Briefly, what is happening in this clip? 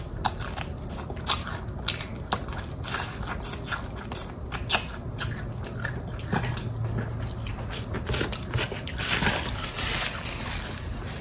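Close-miked eating of KFC fried chicken: faint, irregular small crunches and mouth clicks of biting and chewing.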